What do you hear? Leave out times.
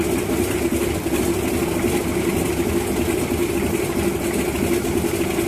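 Antonov An-2's nine-cylinder radial engine running steadily with its propeller turning, a steady even hum that does not change speed. The engine has been restarted after 17 years out of service.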